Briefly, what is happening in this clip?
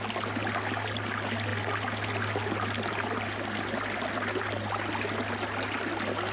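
A small rocky stream splashing and gurgling steadily as it spills over a low step between boulders into a shallow pool.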